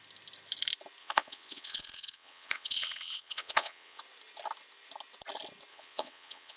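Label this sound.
leather burnishing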